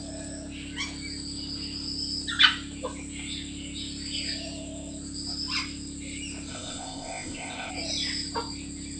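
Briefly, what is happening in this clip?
A small flock of chickens feeding.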